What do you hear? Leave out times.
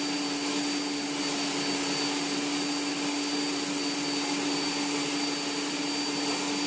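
Electric stand mixer running steadily, its motor turning the mixing tool through a bowl of biscuit dough. The motor gives a constant hum with a thin high whine above it.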